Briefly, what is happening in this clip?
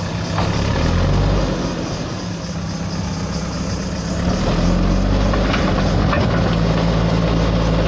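JCB 3DX backhoe loader's diesel engine running under load while the front bucket works.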